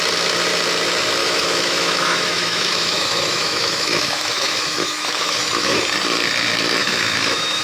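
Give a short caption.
Electric hand mixer running steadily, its beaters whisking a cake batter of creamed margarine, sugar and eggs in a plastic bowl.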